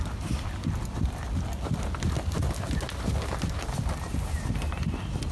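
Hoofbeats of a ridden horse moving quickly around a sand arena: dull, regular thuds, about three a second.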